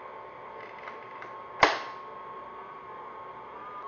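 Stand mixer running steadily on low speed, its motor giving a steady whine as the paddle beats shortbread dough in a glass bowl while the dough starts to form a ball. A few faint ticks and one sharp knock sound near the middle.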